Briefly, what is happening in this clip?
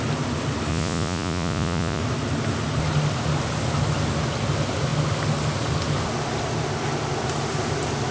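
Battered squid and other twigim sizzling in a pot of hot deep-frying oil: a steady crackling hiss over a steady low hum.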